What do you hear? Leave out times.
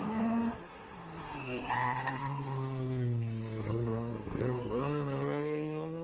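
Volvo 240 rally cars' engines revving hard, pitch climbing and dropping again and again through gear changes and lifts, as the cars pass one after another, with some tyre squeal as they slide through the corners.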